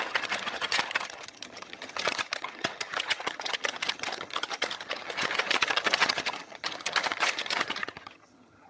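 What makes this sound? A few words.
plastic bag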